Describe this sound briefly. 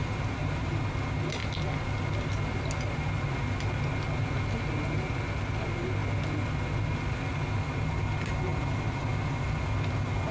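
A steady low mechanical hum, like a fan or appliance running, with a few light clinks of a metal spoon against a glass bowl of iced fruit drink as it is stirred.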